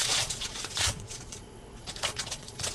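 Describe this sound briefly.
Foil trading-card pack wrappers crinkling and rustling as packs are handled in bursts.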